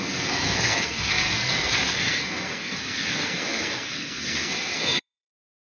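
NSR Formula 22 slot car, with its King 21 Evo 3 motor, running laps on a plastic slot track: a steady whirr of motor and rolling noise that swells and fades a little. It stops abruptly about five seconds in.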